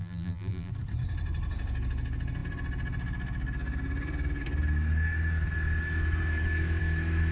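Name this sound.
outboard motor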